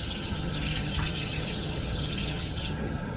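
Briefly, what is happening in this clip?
An M7 railcar's restroom toilet and sink running in turn.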